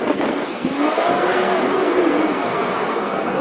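Stick-welding arc burning on a steel plate from a long electrode, with a steady crackling hiss and frequent small pops. A faint tone wanders up and down in pitch beneath it.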